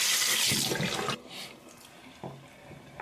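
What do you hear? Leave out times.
Water running from a bathroom faucet into the sink basin while mouth and teeth are rinsed.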